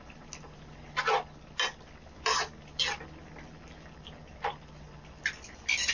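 People eating with chopsticks from pans and bowls: about eight short clicks and smacks, spread unevenly, the loudest near one and a half seconds in and near the end. A faint steady low hum runs beneath.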